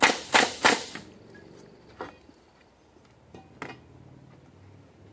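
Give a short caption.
Ridgid pneumatic nail gun firing about eleven sharp shots at irregular intervals, three in quick succession, driving nails into a 2x6 wooden window sill.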